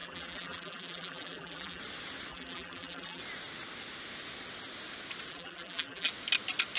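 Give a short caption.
Steady rushing background noise.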